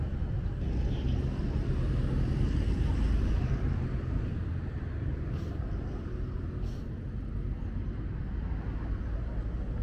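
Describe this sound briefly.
Road traffic passing close by: cars and motorcycles going by in a continuous low rumble.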